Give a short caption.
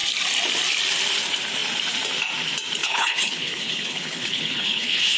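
Boiled chickpeas and their cooking water poured into hot masala in a metal kadai and sizzling steadily. A metal spatula scrapes and knocks against the pan now and then as they are stirred in.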